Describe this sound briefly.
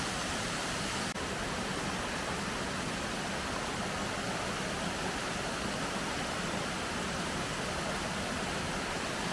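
Woodland waterfall: white water pouring over a rock slab in a steady, unbroken rush.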